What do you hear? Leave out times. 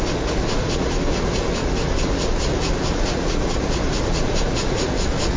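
HB graphite pencil shading on drawing paper: steady, rapid back-and-forth scratching of short strokes, over a low steady hum.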